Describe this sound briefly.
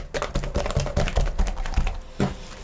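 Clear pink slime with small beads, softened with soothing gel, being stretched and pressed by hand.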